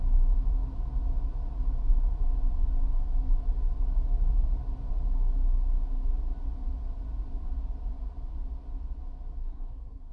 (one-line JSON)
{"title": "Alytus, Lithuania, White Rose Bridge", "date": "2020-10-22 15:30:00", "description": "Geophone on the rails of the bridge.\nThe highest Lithuania’s pedestrian and bicycle bridge (project by V. Karieta) was built in Alytus in 2015, on the remains of former railway bridge piers. It has been registered in the Book of Lithuanian Records. It is 38.1 m in height and 240,52 m in length. It was officially opened on 4 June 2016. The bridge connects two bicycle paths running on the both banks of the Nemunas River that divides the town.\nIn the second half of the 19th century, a military railway to Alytus classified as a fortress of the 3rd class, was built to reinforce the western borders of the Russian empire (Lithuania then was a part of it). A 33 m high and 240.5 m long bridge of an innovative cantilever design was built in this place in 1897 to 1899 (project by N. Beleliubskis). The carriageway was designed for rail traffic and horse-driven carriages.\nDuring World War I, in 1915, the retreating tsarist army blew up the bridge.", "latitude": "54.39", "longitude": "24.08", "altitude": "59", "timezone": "Europe/Vilnius"}